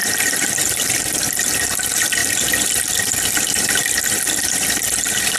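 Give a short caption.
Aquarium water bubbling and trickling steadily from the air bubbler and filter, a continuous wash of small bubble pops.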